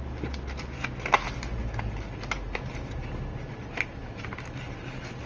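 Square of colored origami paper being folded and pressed by hand: scattered crisp crinkles and clicks as flaps are tucked and creased, the sharpest about a second in.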